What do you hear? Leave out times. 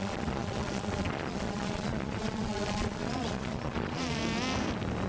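DJI Phantom 2 quadcopter's electric motors and propellers, heard right beneath the props.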